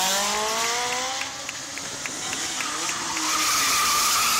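A Ferrari V8 engine accelerating past, its note rising steadily in pitch through the first second and a half. From about three seconds in, a high tire squeal builds and is loudest near the end.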